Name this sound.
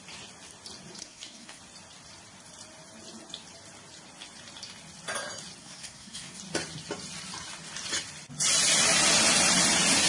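pouring liquid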